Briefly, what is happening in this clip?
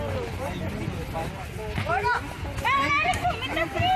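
Voices of soccer players shouting and calling across an open field, the words not clear. A few sharp thuds of the ball being kicked stand out.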